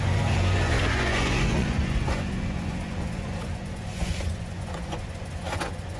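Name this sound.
vehicle engine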